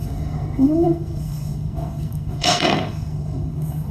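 A game die tossed onto the table, landing with one sharp clatter about two and a half seconds in.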